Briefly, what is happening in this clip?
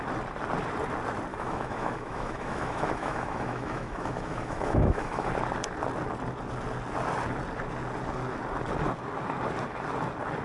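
Wind rushing over the microphone and tyres rolling over a rough track while riding an electric mountain bike.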